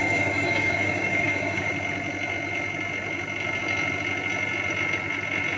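Small electric vacuum pump running steadily as it draws the air out of a bell jar, a low hum under a constant high whine.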